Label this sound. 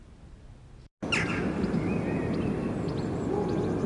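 birds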